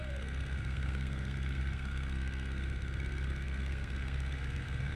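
Steady drone of a wing-walking biplane's propeller engine in flight, mixed with heavy wind rush over the microphone.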